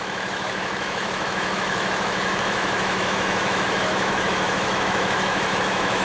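Fire truck's engine running steadily as the truck rolls slowly, heard from inside the cab, with a steady hum that grows gradually louder.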